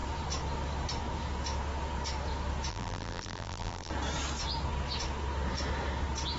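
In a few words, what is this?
ticking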